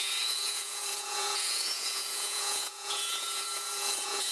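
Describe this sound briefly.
Band saw running with a steady hum while it cuts through a stack of wooden strips. The cutting noise is continuous, with a few short dips between passes.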